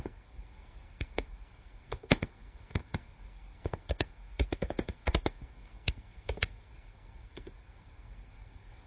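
Typing on a computer keyboard: keystrokes come in short, irregular runs, with a few scattered clicks after a pause and then stopping near the end.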